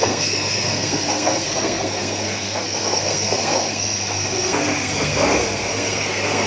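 Turmeric washing machine running: a steady motor hum and high whine, with turmeric rhizomes tumbling and knocking irregularly in the rotating drum.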